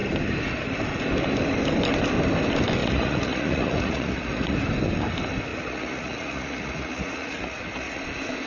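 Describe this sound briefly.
Wind buffeting the microphone of a camera on a mountain bike rolling down a dirt trail, mixed with the rumble of tyres on dirt and scattered clicks and rattles from the bike.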